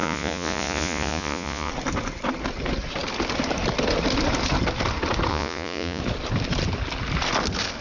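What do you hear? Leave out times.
Wind buffeting an action camera's microphone as an enduro mountain bike rides fast down a dirt trail, with tyre rumble and a steady rattle and clatter from the bike over the bumps.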